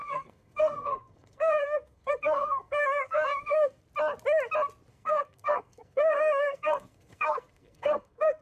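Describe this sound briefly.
Beagles giving tongue on a rabbit track: a rapid string of short, loud, high barks, repeated over and over.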